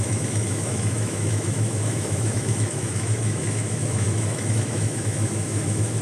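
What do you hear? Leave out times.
Carrot brush washing and peeling machine running, its rotating bristle rollers tumbling carrots under water spray, with a steady low hum and a hiss of running water.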